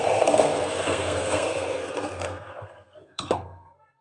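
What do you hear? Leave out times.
Electric hand mixer running, its beaters whirring and rattling in a glass bowl of mango and milk mixture.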